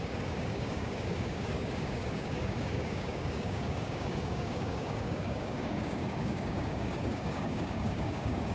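Steady, even rush of fast-flowing, monsoon-swollen water, with a thin high-pitched tone held steady above it.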